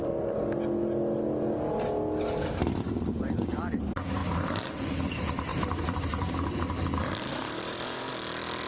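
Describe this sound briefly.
Drag-racing engines revving up and dropping back several times.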